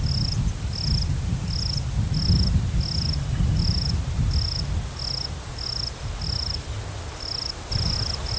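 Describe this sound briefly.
A cricket chirping steadily.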